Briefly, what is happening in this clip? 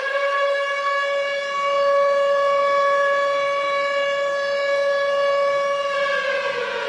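A siren sounds.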